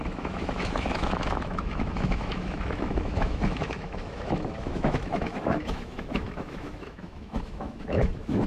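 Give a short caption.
Mountain bike tyres rolling down a dirt trail covered in dry fallen leaves: a continuous crackling rustle with many short knocks and rattles from the bike over bumps, plus wind on the microphone.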